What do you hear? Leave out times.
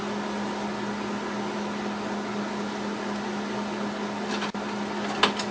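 A steady low hum with a hiss of background noise.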